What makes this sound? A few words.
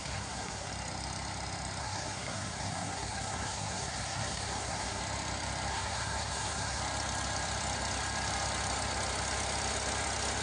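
tractor engine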